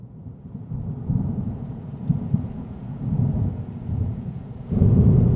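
Thunder rumbling over rain, building in waves and swelling into a louder peal about four and a half seconds in.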